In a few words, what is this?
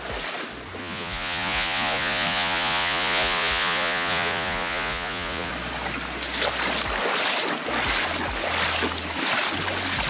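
stream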